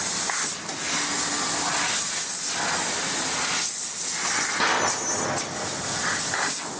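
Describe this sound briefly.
Fiber laser cutting machine cutting 1 mm stainless steel.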